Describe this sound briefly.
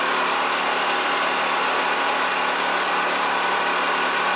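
Motor boat's engine running at a steady speed, an unchanging drone with several steady tones in it.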